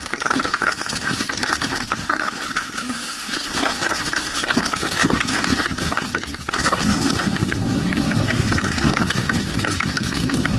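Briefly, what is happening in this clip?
Mountain bike rattling and clattering without let-up as it descends a rough forest trail, with a low rumble of wind on the microphone over long stretches.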